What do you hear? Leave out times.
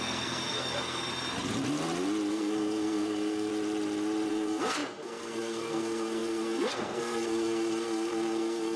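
Ferrari Formula One racing engines in the pit lane.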